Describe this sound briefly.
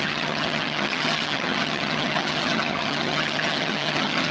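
Tidal water washing and rushing over mudflats as the flood tide comes into the river estuary: a steady wash of moving water.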